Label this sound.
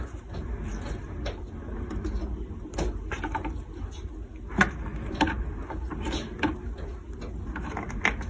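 paper tearing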